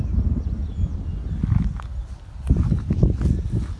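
Wind rumble and handling noise on a hand-held phone microphone, with irregular footsteps through a cut hay field as the phone is swung around.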